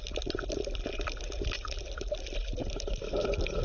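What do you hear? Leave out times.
Underwater ambience: water bubbling and gurgling, with many small irregular clicks and pops.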